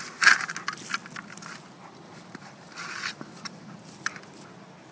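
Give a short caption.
Rottweiler playing with a toy ball: scattered clicks and knocks.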